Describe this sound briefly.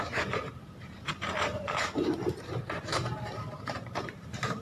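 Scissors snipping through thin origami paper: a faint run of short, irregular snips, a few close together, with the paper rustling between them.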